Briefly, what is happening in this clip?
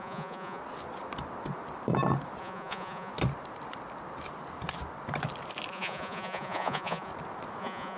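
Small clicks, scrapes and crackles of a metal RV antenna mounting plate being pulled loose by hand from old, gummy lap sealant on a rubber roof.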